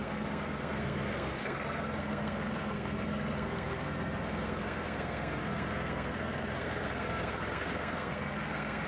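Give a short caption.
Tractor engine running steadily while its front-end loader carries a round hay bale to the truck bed and sets it down.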